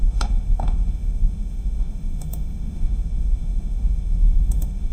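Computer mouse clicking about six times: two single clicks in the first second, then a quick double click near the middle and another near the end, over a faint steady room hum.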